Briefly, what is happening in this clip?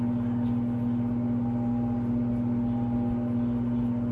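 A steady low hum with several overtones holds unchanged throughout.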